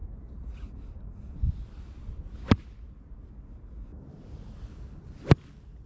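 Two crisp golf iron strikes on a ball hit off an artificial-turf mat, about three seconds apart; the second, near the end, is the louder and follows a short swish of the swing.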